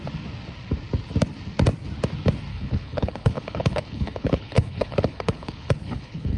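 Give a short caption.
Fireworks display.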